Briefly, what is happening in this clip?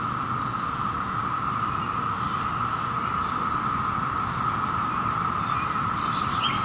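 Brood X periodical cicadas chorusing.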